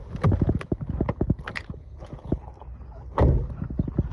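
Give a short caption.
Footsteps crunching on gravel.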